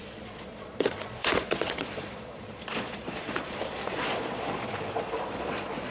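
Bags being handled and packed: a quick run of clacks and knocks about half a second in, one much louder than the rest, then the rustle of bag fabric being rummaged through, with a few light clicks.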